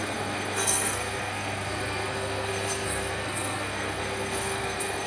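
Ice-block crusher running, its electric motor driving the stainless crushing drum through a V-belt: a steady hum with a steady higher tone above it.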